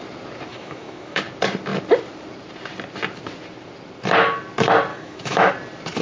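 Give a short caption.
Chef's knife cutting brown champignon mushrooms on a plastic cutting board, dicing them to 5–7 mm. A few light cuts come first.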